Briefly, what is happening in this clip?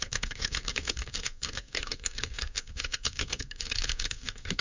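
Rapid computer keyboard typing: a dense, fast run of key clicks, broken by a few short pauses.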